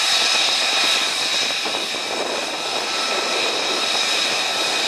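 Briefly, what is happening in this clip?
Jet engines of a formation of taxiing military aircraft led by F-35 fighters, running with a steady high whine of several tones over a broad rush.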